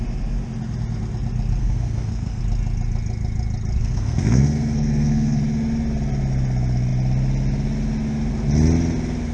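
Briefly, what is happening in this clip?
Chevrolet Niva's engine pulling at low speed through mud ruts.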